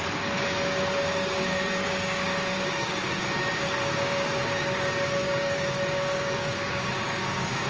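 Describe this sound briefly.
Twin General Electric TF34 turbofan engines of an A-10 Thunderbolt II running steadily on the ground: an even rushing noise with a steady high whine that holds the same pitch throughout.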